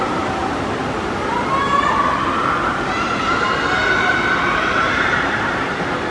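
Spectators cheering and shouting for the swimmers, with long high-pitched calls that rise slowly in pitch from about one and a half seconds in, over a steady wash of crowd and pool noise.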